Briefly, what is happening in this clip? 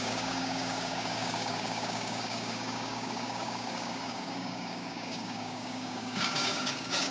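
Yanmar JAC-18 compact tracked tractor's 18 hp three-cylinder diesel engine idling.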